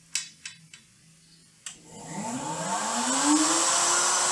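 A few light knocks, then a table-mounted router motor switches on about two seconds in: its whine rises as it spins up and then runs steadily at full speed, ready for a dado cut.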